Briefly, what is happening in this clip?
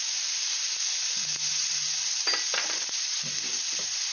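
Ginger-garlic paste sizzling as it hits hot oil in a frying pan of fried onions and tomatoes, a steady frying hiss.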